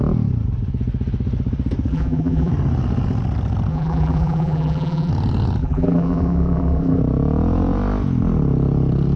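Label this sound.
motorcycle engine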